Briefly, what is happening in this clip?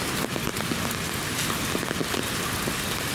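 Steady rain, with many separate drops tapping sharply on surfaces close by.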